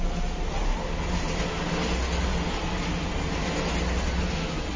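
Ikarbus IK-103 city bus heard from inside the passenger cabin while driving: a steady low engine drone under continuous road noise.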